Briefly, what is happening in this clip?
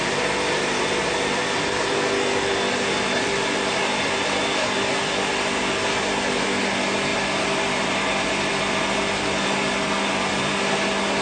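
Powerful blender running continuously, grinding sunflower seeds with lemon, salt and pepper into a creamy paste.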